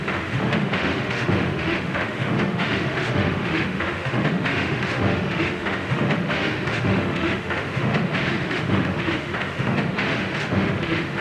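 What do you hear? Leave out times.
Horizontal cross-compound steam pumping engine running under steam: a steady, rhythmic mechanical clatter from the moving rods and valve gear.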